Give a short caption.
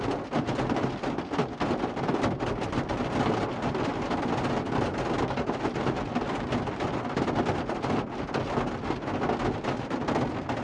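Heavy rain falling steadily in a dense patter of drops.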